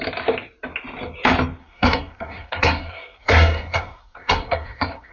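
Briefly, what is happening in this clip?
Plastic recoil starter cover being fitted onto a Stihl 017 chainsaw's housing: a run of knocks and clicks of plastic against the saw body.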